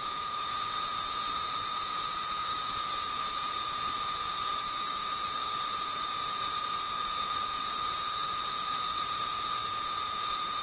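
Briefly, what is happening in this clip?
FPV quadcopter's brushless motors and propellers whining steadily in flight, several high tones over a rushing hiss.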